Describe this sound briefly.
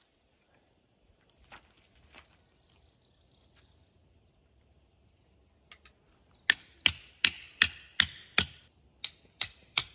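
Aluminum tent stake being hammered into the ground.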